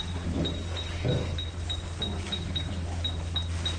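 A steady low hum, with a faint, short, high-pitched pip repeating about three times a second and a single thump about a second in.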